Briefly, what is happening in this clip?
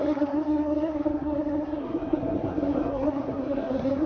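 Boat engine running with a steady, even drone.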